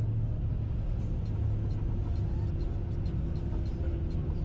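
Steady low rumble of an Airbus A320-family airliner heard inside the cockpit as it rolls out on the runway after touchdown: engine and wheel noise with a steady hum and faint irregular ticks.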